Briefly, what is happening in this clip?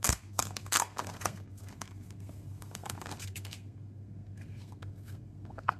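Paper and thin cardboard being handled.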